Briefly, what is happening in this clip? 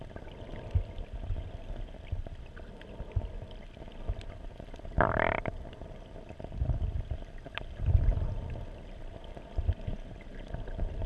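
Underwater water noise picked up through a camera housing during a snorkeling swim over shallow reef.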